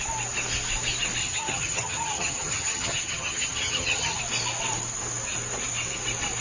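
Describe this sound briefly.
Steady high-pitched insect drone.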